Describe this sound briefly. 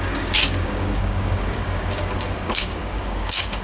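Sharp metallic clicks and taps from hands seating the outer crankcase of a Triumph Trident T150V engine over its dowels and fitting its bolts. There are four loud clicks at irregular spacing and a few fainter ones, over a low steady hum.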